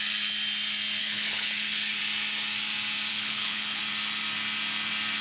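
Kitfox floatplane's engine running steadily at takeoff power, heard from down the grass strip as the plane begins its takeoff run: a constant drone with a strong hiss.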